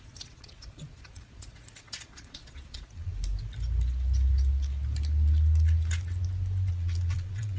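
Kittens eating from food dishes: many small, irregular clicks and smacks of chewing and licking. A steady low rumble comes in about three seconds in and carries on.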